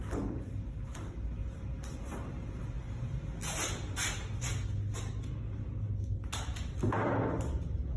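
Masking tape pulled off the roll in short rasping rips while taping a panel: a few about four seconds in, and the loudest, longer one about seven seconds in.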